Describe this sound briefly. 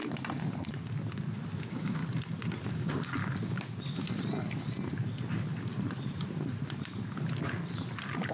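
Wood campfire crackling, with irregular sharp pops over the low rumble of the flames.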